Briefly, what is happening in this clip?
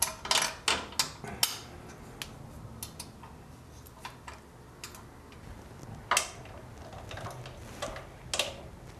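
Irregular metallic clinks and clicks of wrenches and exhaust hardware as the nuts holding the exhaust pipes to the engine's cylinders are tightened, some strikes coming in quick clusters.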